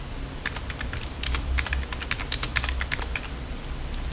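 Computer keyboard being typed on: a faint, quick, uneven run of keystrokes, then a single key click near the end.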